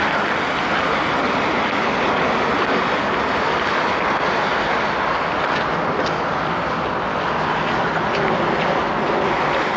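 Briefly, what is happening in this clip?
Wind rushing over the microphone of a camera carried by a runner, with irregular footsteps on a gravel path showing as scattered short clicks.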